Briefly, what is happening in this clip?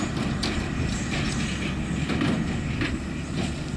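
JCB Fastrac 3190 tractor running under load as it drives a wide towed multi-section rotary mulcher over pasture: a steady, dense engine and blade din, with a few sharp knocks.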